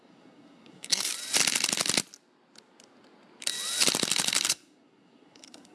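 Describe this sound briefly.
Ryobi three-speed quarter-inch hex impact driver, set on low, driving small screws into a motor's terminal block.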